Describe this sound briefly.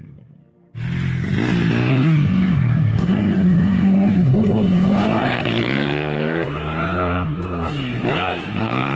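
Motocross dirt bike engines revving hard, the pitch climbing and dropping again and again as the throttle is opened and closed.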